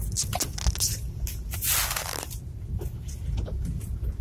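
Inside a Swift hatchback driving over a rough patch of mountain road: a steady low rumble of engine and tyres, with sharp knocks and rattles from the car over the bumps in the first second and a rough scraping swish about two seconds in.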